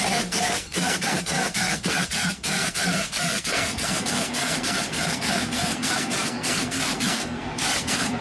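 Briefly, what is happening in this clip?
Compressed-air paint spray gun hissing as it sprays, cutting out briefly a few times when the trigger is let go.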